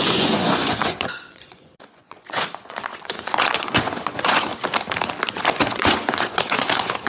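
Brown paper mailer bag being torn open: a steady rip for about a second at the start, then after a short pause a long run of crinkling and crackling as the stiff paper is pulled apart and handled.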